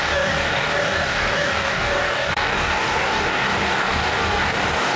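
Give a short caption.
KiHa 48 diesel railcar's engine running as the train pulls out along the platform.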